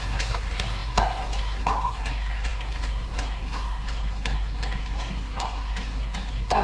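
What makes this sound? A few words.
mortar and pestle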